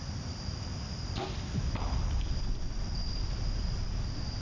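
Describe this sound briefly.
A bow shot at a whitetail buck.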